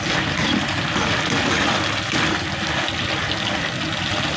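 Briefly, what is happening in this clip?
Beef in black pepper sauce sizzling gently in a pan, a steady low sizzle with a few sharp clicks of a spatula against the pan as it is stirred.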